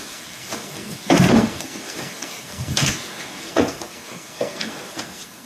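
A few scattered soft knocks and thumps, the loudest about a second in, with faint rustling in between, as a person moves about a small room.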